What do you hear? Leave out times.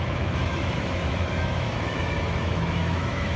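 Steady low hum and rush of air from a paint booth's ventilation fans.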